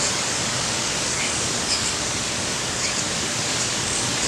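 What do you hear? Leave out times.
Steady, even rushing hiss of outdoor ambience, with faint, brief bird chirps scattered throughout.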